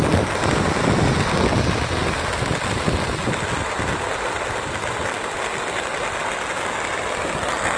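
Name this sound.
fountain firework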